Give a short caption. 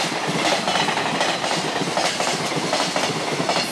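Long container freight train hauled by an electric locomotive passing at speed, its wagon wheels clacking in a steady rhythm over the rail joints.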